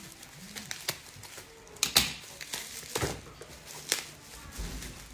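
Scissors snipping and plastic wrap crinkling as a bundle wrapped in black plastic is cut and pulled open by hand, with scattered sharp clicks, the loudest about two seconds in.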